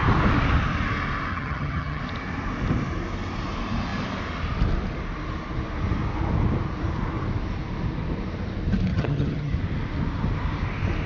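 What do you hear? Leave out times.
Wind noise on the microphone of a moving bicycle.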